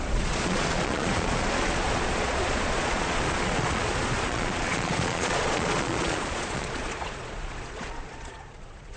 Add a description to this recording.
Chicken sounds, On the coast, Sound of the waves, Zoom H6 XY